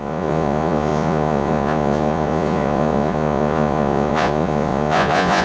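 Steady low hum and even noise. Near the end, a quick run of sharp strokes, about six a second, as a wooden spoon stirs thick curry in a stainless steel pot.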